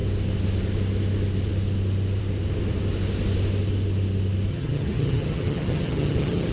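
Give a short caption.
Boat's Mercruiser engines running steadily at cruising speed, a constant low drone, with a rush of wind and water over it.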